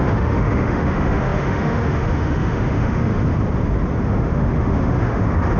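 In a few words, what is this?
surf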